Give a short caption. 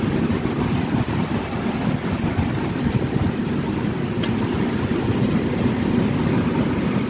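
Heavy rain pouring steadily: a dense, even hiss over a low rumble.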